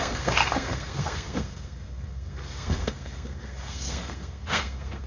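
Soft rustling and a few brief knocks as a sleeping bag and pad are handled and laid out on a camping bunk cot, over a steady low hum.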